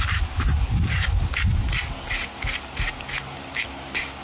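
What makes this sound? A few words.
wood scraping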